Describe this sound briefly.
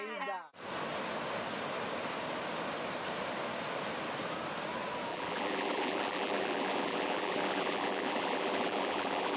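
Rushing water.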